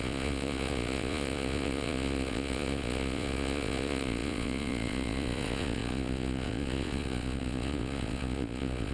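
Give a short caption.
Porsche 917K's air-cooled flat-twelve racing engine heard from onboard the car at speed.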